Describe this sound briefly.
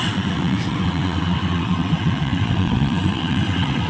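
Motor grader's diesel engine running steadily as it works a dirt haul road.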